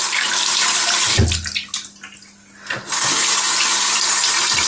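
Bathroom sink tap running as a silver coin is rinsed in the hand under the stream, water splashing into the basin. The flow cuts out for about a second, about two seconds in, then runs again.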